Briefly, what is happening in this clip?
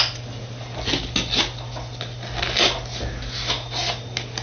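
Scattered clicks and taps of nail-stamping tools on a metal stamping plate as freshly applied polish is worked and picked up with a silicone stamper.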